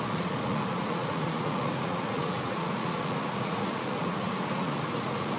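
Spice paste frying in oil in a karai while it is stirred with a spatula: a steady sizzle with a few light scrapes, over a low steady hum. The masala is being fried down until the oil separates from it.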